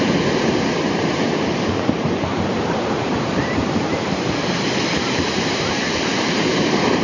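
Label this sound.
water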